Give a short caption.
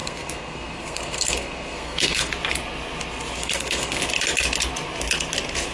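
Makeup items (lipstick tubes, brushes, small pots) clicking and rattling against each other and the counter as they are handled and packed into a zippered cosmetic bag.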